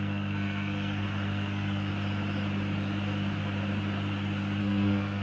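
Steady electrical hum with a hiss above it, from a homemade FM transmitter running on mains power.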